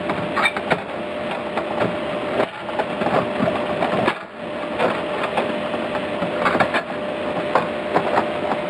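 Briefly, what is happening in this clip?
Aluminium roller-shutter slats and metal spring clips clicking and clattering as they are handled and hooked in, over a steady hum.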